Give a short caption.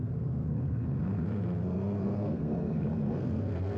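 Several four-stroke sidecar motocross engines running together in a steady drone, their pitch rising and falling as the riders work the throttles.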